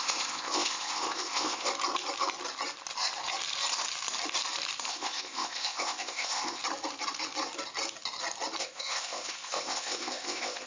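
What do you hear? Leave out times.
Egg frying in hot oil in a wok.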